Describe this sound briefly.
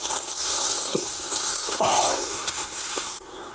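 Close-miked eating sounds: wet chewing and mouth smacks with many small clicks, and hissing slurps of noodles.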